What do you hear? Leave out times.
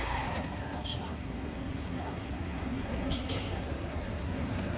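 Steady city street traffic, with motor vehicle engines running and passing, under people talking.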